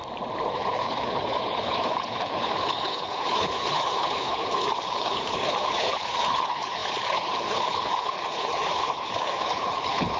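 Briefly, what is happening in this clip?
Water rushing and splashing along an open water-slide flume as a rider slides feet-first down it.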